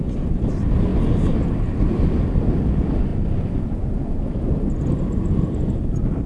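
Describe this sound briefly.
Steady low wind noise buffeting the microphone of an action camera carried through the air on a tandem paraglider in flight.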